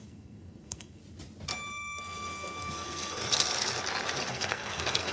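LEGO toy train pulling away on plastic track. A few light clicks, then a sudden steady high whine from its electric motor about one and a half seconds in, followed by a rattling noise of gears and wheels that grows louder as the train moves.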